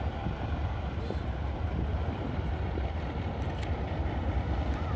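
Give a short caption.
Lockheed L-1049 Super Constellation's four Wright R-3350 radial piston engines running at taxi power as the airliner taxis, heard from a distance as a steady low drone.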